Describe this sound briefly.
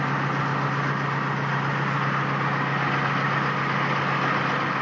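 Peterbilt semi truck's diesel engine.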